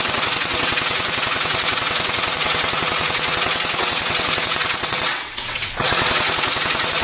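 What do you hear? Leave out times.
G&G Armaments AK-47 airsoft rifle firing on full auto: a fast, even stream of shots in two long strings.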